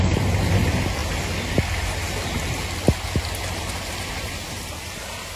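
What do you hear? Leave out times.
Heavy rain falling with a steady hiss.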